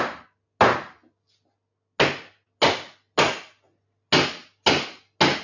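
Batter-filled cake tins being rapped down on a table, eight sharp knocks in groups of two, three and three, about half a second apart within each group. The tapping settles the batter and knocks out air bubbles so the baked sponges have no holes.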